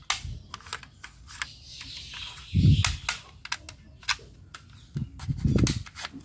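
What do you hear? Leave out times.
Plastic toy guns being handled: scattered sharp clicks of plastic parts and several dull knocks on the table.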